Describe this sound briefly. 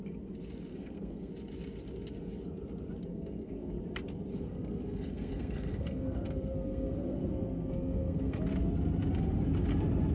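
An Airbus A320-family airliner's twin turbofan engines heard from inside the cabin, spooling up to takeoff thrust.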